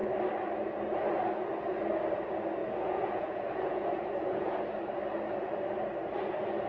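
Cabin noise inside a Taipei Metro car as the train runs: a steady rumble of wheels and running gear with a constant low hum.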